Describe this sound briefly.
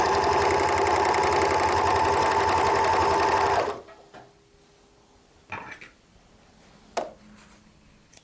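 W6 N454D overlocker stitching a pintuck along folded cotton, running in three stretches: a short burst.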